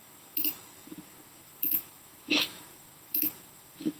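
Three quiet computer-mouse clicks about a second and a half apart, each a quick press-and-release double tick, as options are picked in a software dialog. A softer short rustle between the second and third clicks.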